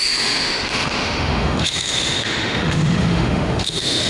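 Rope-access climbing hardware clanking as a hand ascender is pushed up the rope during a climb: three sharp clicks about two seconds apart, each with a brief metallic ring.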